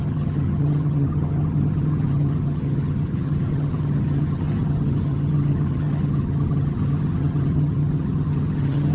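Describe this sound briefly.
Twin engines of a Luhrs 290 sportfishing boat running steadily under way at trolling speed, a steady low drone over the rush of the wake.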